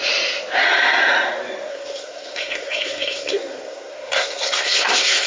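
A short spritz from a small glass hair-oil spray bottle, then a few faint clicks and palms rubbing quickly together to spread the oil.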